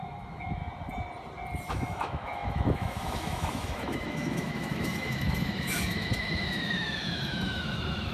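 Fukui Railway FUKURAM low-floor tram pulling in: its wheels knock over rail joints, then its traction motors whine and fall in pitch as it slows, over a low rumble of wheels on rail.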